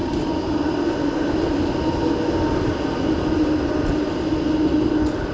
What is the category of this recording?
Sound effects > Vehicles